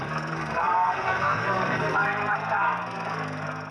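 People talking over a steady low background hum; the sound cuts off abruptly at the very end.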